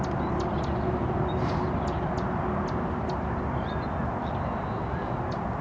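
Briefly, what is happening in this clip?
Steady outdoor background noise with scattered faint clicks and a few short, high bird chirps.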